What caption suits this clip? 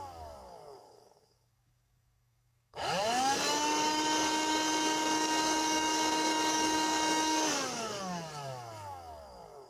Various length of firering up a small vacuumduster